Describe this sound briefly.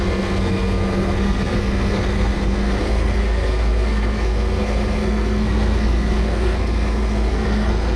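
Diesel engine of a Sherp all-terrain vehicle running steadily under load while driving, its pitch shifting now and then with engine speed.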